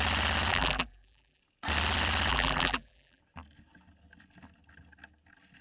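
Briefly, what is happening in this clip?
Airsoft electric rifle firing two long full-auto bursts, a rapid even rattle of the motor and gearbox cycling.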